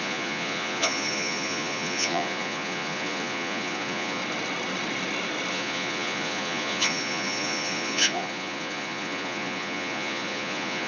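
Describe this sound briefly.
Hurco BMC 20 CNC vertical machining center milling: a face mill cutting a workpiece under coolant, a steady noisy machining sound with a few sharp clicks.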